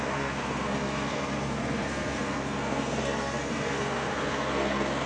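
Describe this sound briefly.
LAPD Air Support Division helicopter flying overhead, its rotor and engine making a steady, even drone.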